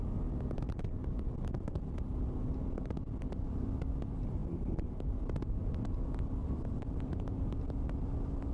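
Motorcycle riding at road speed: heavy wind rumble and crackling buffeting on the microphone over the engine drone, which settles into one steady note from about two and a half seconds in.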